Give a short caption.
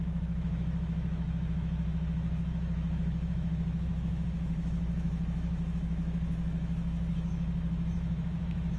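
Diesel engine of a Mercedes-Benz Actros semi-truck running steadily at low revs while the rig creeps through a tight turn, a deep even hum with no revving.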